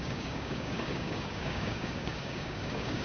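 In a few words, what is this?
freight train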